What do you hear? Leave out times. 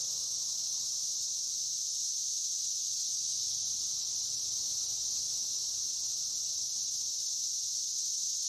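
Brood X periodical cicadas singing in full chorus: a loud, steady, unbroken high-pitched drone.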